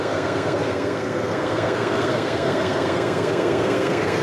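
Deutz-Fahr tractor with a front loader driving by on the road while towing a livestock trailer: its diesel engine runs steadily under load, with tyre noise, and grows slowly louder as it approaches.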